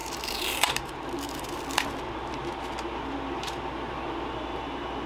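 Hands working a lithium battery pack out of its plastic case: a short scrape in the first second, then a few light clicks, over a steady background hum.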